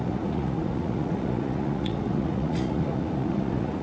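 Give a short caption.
Steady low hum of room tone, with a few brief, faint clicks and ticks scattered through it.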